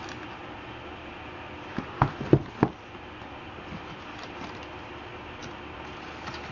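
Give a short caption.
Paper pop-up book being handled with gloved hands: pages and card pop-up pieces rustling and clicking.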